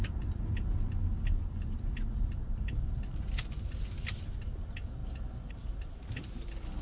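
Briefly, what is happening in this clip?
Car cabin noise: a quiet, steady engine idle while the car is stopped.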